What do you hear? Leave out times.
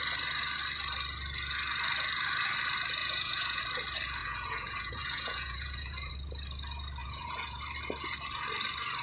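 Low, steady engine noise of vehicles climbing a hill road behind a heavily overloaded cane truck that is struggling on the grade, with a constant high-pitched drone over it.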